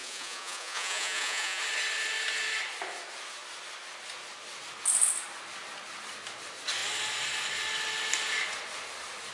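Small cordless electric screwdriver whirring in two runs of about two seconds each while working the screws on the terminals of a capacitor bank, with two short sharp clicks between and after the runs.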